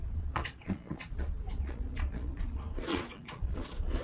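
Close-miked mouth sounds of a person eating pork trotters and rice by hand: irregular wet smacks and clicks of chewing, the loudest about three seconds in.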